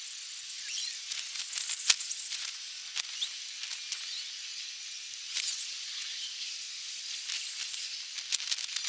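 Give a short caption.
Soap foam in buckets fizzing and crackling softly as its bubbles burst and the foam slowly collapses: a faint, steady high hiss dotted with many tiny pops.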